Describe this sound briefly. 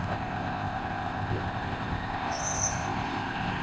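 Street-market ambience.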